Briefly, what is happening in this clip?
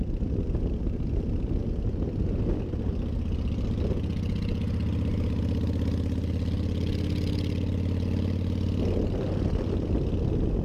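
Motorcycle engine running steadily at road speed, with a heavy rush of wind and road noise.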